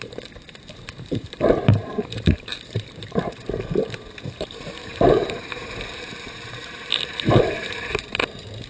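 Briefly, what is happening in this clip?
Muffled underwater sound picked up through a sealed GoPro dive housing.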